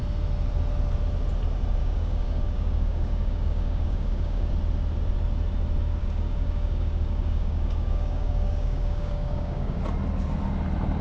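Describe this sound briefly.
A car's steady low rumble.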